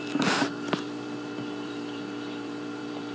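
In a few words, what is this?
room tone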